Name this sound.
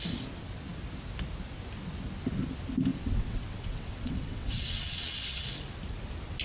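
power ratchet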